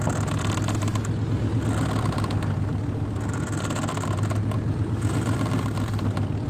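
Boat engine running steadily at a constant pitch, with the rush of wind and sea over it; the hiss swells every couple of seconds.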